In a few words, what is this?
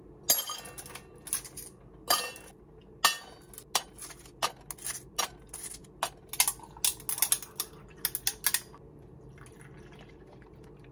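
coffee cups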